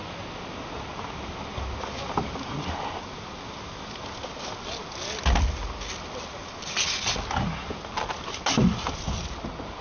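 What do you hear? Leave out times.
A steady hiss.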